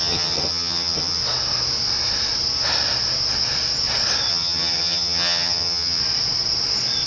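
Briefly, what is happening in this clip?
Steady chorus of insects, a continuous high-pitched shrill trill with no break, and a few faint short chirps over it.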